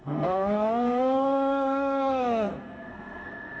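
A man's voice holding one long vocal note for about two and a half seconds, its pitch arching slightly and dropping as it ends. It is a vocal imitation of a surge of energy coming back up in a hall.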